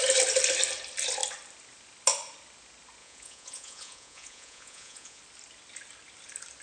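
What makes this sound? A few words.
liquid pouring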